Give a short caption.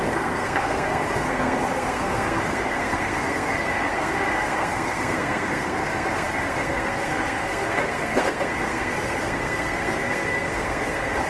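Kintetsu 2610 series electric train heard from inside motor car Mo 2668 while running between stations: a steady rumble of wheels on rail with a steady whine from the traction motors and gearing, and a few faint clicks.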